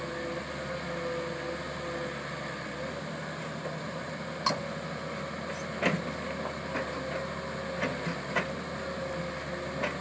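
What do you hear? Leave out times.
JCB tracked excavator's engine running steadily while its crushing-shear attachment handles slabs of concrete.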